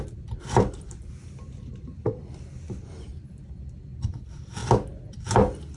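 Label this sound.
knife chopping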